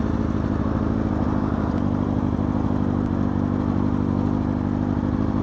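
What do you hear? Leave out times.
2004 Kawasaki Ninja ZX-6R 636's inline-four engine idling steadily at a standstill, its pitch holding level with no revving.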